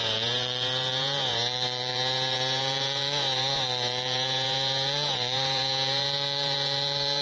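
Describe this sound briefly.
Two-stroke chainsaw with a long bar cutting into the base of a large tree trunk at full throttle.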